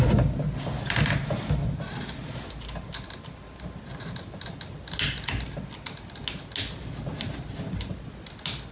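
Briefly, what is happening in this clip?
Scattered clicks and light knocks of hard plastic parts as hands work a fuel tank and its retaining clip into a nitro RC truck's chassis.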